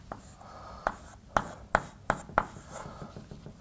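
Chalk writing on a blackboard: about half a dozen sharp taps with short scratches between them, as letters and symbols go down one stroke at a time.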